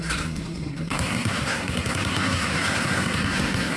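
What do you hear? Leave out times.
Chainsaw running steadily for a long stretch.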